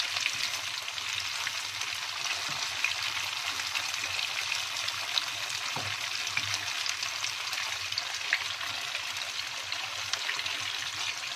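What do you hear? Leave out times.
Tofu cubes frying in hot oil in a non-stick pan: a steady crackling sizzle with many small pops, with a few soft knocks as a wooden spatula moves the pieces. The tofu is only being fried half-done.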